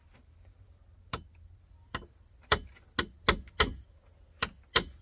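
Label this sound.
knocking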